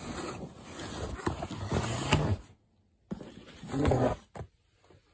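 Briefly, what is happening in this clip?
Cardboard packaging scraping and rustling as a shock absorber is slid out of its long box, with a few light knocks.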